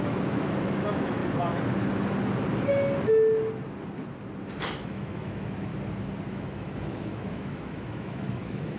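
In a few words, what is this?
subway train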